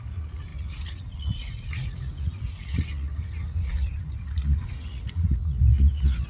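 Outdoor rural ambience: faint bird chirps over an uneven low rumble.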